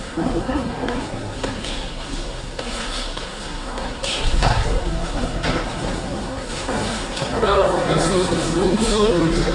Frappant. Treppenhaus zur Schülerausstellung. 31.10.2009 - Große Bergstraße/Möbelhaus Moorfleet
Frappant Treppenhaus zur Ausstellung 11